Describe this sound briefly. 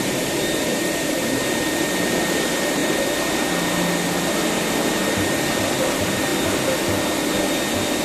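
Pet grooming dryer blowing air steadily through its hose nozzle: a loud, even rush with a thin high whine.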